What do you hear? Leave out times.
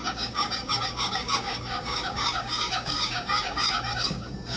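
Wire whisk scraping rapidly around a metal skillet, stirring a browning flour-and-grease roux for gravy. A steady hiss comes first.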